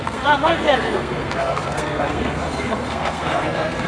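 Indistinct voices of several people talking in the background, quieter than the speech on either side.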